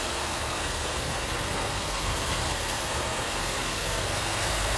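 Heavy rain and rushing floodwater: a steady hiss of water, with a low rumble underneath.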